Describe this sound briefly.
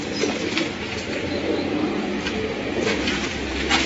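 Domestic pigeons cooing, with a few light knocks.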